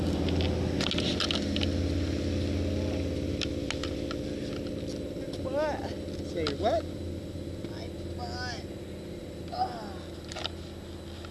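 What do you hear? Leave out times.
Motorcycle engine running steadily, its low hum fading gradually, with a few sharp clicks and brief faint voices.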